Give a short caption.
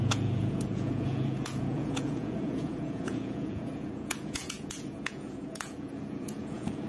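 Plastic housing being pressed and snapped into place on a Redmi Note 11 smartphone: scattered sharp plastic clicks and taps, about a dozen, over a steady low hum.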